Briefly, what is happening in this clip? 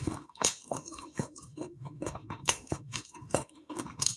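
Close-miked chewing and crunching of crispy deep-fried catfish, with small crackles as the crisp coating and flesh are pulled apart by hand.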